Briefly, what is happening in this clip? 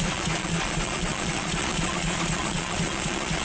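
Frick 8x10 steam engine running a sawmill, going steadily with a rapid, even beat.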